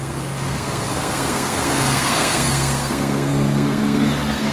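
East Midlands Railway Class 170 Turbostar diesel multiple unit passing close by at low speed: its underfloor diesel engines drone, with the engine note stepping higher about halfway through, over the hiss of wheels on the rails that swells as the coaches go by.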